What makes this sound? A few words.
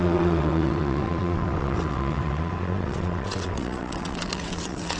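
boat engine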